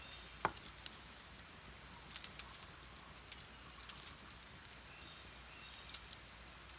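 Scattered light ticks and clicks of dry rice grains trickling from a hand into a glass bottle, over a faint crackle from a small wood fire.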